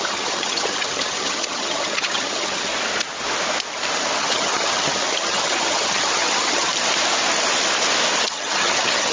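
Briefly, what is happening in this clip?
A small stream running over rocks: a loud, steady rushing hiss.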